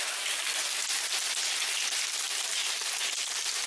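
Steady rain falling on a thatched roof and wet ground, with many fine ticks of individual drops.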